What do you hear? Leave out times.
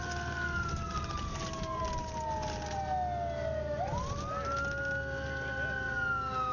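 Fire engine sirens heard from inside the cab. One siren winds slowly down in pitch throughout.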